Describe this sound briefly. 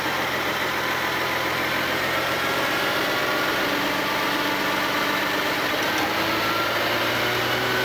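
Boom truck's engine running steadily to power the crane.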